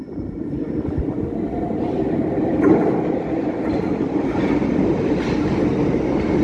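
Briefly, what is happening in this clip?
London Underground Central line train (1992 stock) coming out of the tunnel and pulling into the platform.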